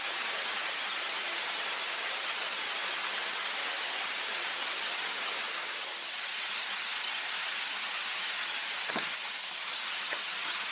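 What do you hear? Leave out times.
Small cascade in a rocky mountain stream, water rushing steadily, with a couple of brief knocks.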